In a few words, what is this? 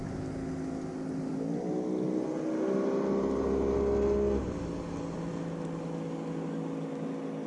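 engine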